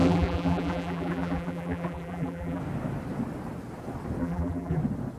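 A thunderclap: a sudden loud crack followed by a long rolling rumble that slowly dies away and fades out near the end.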